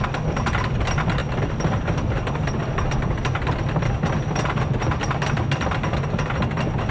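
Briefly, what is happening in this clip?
Ravine Flyer II wooden roller coaster train climbing its chain lift hill: a steady low rumble of the lift chain under rapid, even clacking.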